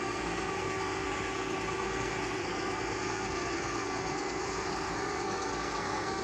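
Fire truck engine running steadily to drive its water pump while the roof-mounted water cannon sprays, a constant hum with a steady whine.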